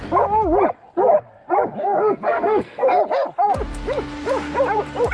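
Hog-hunting dogs barking and yipping in quick succession, several short calls a second, more than one dog at once. A steady low hum joins about three and a half seconds in.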